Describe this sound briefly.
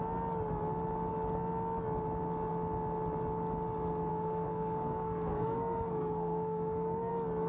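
Race boat engine running hard at high, steady revs, its pitch wavering slightly and slowly climbing.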